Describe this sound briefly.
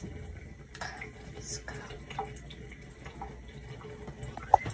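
Brief rustles and scrapes of hair being combed and gathered by hand.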